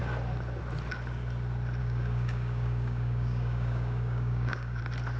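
A steady low hum with a faint high tone above it. It dips briefly near the end, and a few faint clicks sound through it.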